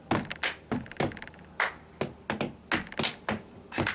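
Hand claps and taps, about a dozen sharp strokes at an uneven rhythm.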